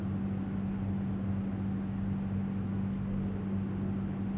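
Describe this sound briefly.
Steady low electrical hum over an even hiss, unchanging.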